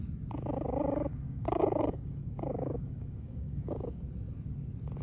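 Young puppy vocalizing in four short cries over about four seconds, the first two the longest and loudest, the last one brief.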